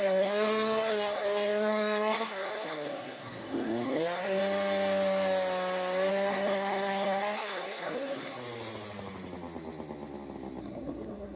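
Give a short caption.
McCulloch Mac Cat 839 two-stroke chainsaw idling.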